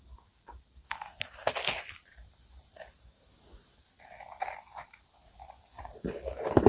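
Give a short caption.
A crunchy bite into a chocolate Digestive biscuit topped with vanilla ice cream cake.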